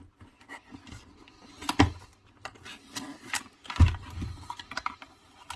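Long cardboard kit box being opened by hand: the end flaps click and scrape as they are pulled open, with a sharp knock about two seconds in and a louder, dull thump about four seconds in.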